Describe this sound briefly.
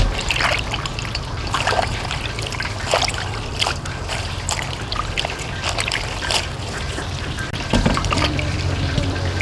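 Hands swishing leafy greens and green onions in a stainless steel bowl of water: irregular trickling and splashing with the odd clink against the metal bowl.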